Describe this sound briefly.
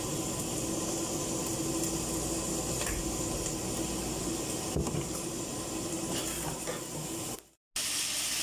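Carrot and vegetable strips with chicken frying in oil in a stainless steel pot, with a steady sizzle.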